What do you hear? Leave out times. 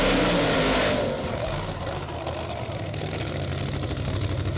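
Supercharged Pro Mod drag car engine.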